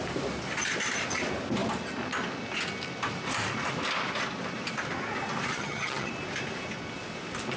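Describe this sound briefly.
Rolling suitcase wheeled along a carpeted hallway.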